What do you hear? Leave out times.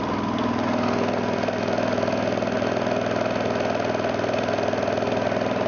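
Bedini SG pulse motor's magnet wheel spinning past its drive coils.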